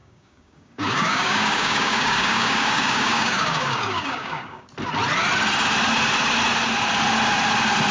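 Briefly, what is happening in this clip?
Idealife IL-222 electric food processor motor chopping beef and seasonings into meatball paste.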